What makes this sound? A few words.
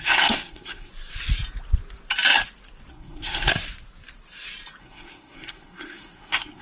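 shovel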